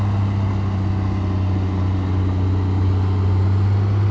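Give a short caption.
Bulldozer diesel engine running steadily with a deep, continuous drone. Its pitch shifts in steps a few times as the load and throttle change.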